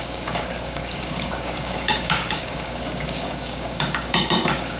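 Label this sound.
spider skimmer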